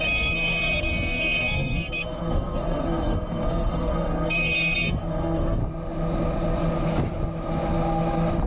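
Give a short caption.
Bus running along the road, its engine and road noise a steady drone.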